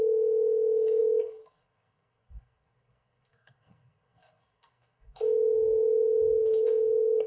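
Ringback tone of an outgoing phone call played through a phone's speaker: two rings, each a steady tone about two seconds long, about four seconds apart, while the called number rings.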